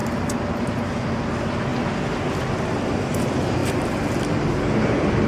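Steady street traffic noise with an engine hum, swelling a little toward the end.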